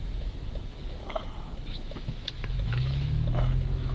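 Car driving, heard from inside the cabin: low road and engine rumble, with a steady engine hum coming up about three seconds in.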